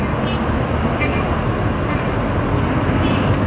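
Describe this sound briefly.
Street traffic heard from inside a moving car: a steady road rumble, with car horns sounding now and then.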